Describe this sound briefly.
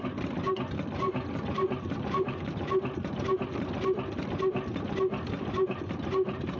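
Old Ruston Hornsby stationary diesel engine running at slow speed.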